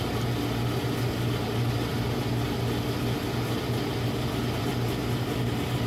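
Creality Ender 3 S1 Plus 3D printer's cooling fans running with a steady low hum as the printer boots up.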